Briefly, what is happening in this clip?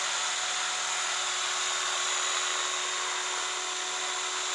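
Align T-Rex 550E electric RC helicopter in flight: the high whine of its brushless motor and gears over the whirr of the rotor blades.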